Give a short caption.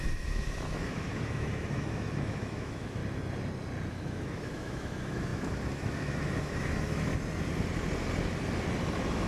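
Car engine running with revs rising and falling while driving a rough off-road track, with a few knocks from bumps.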